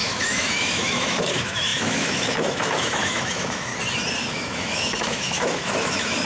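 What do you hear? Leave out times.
Radio-controlled monster trucks racing on concrete: a whine from their motors and gears that rises and falls with the throttle, broken by several sharp knocks as they hit the ramps and land.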